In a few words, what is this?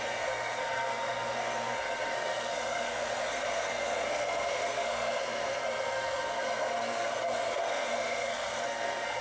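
hair dryer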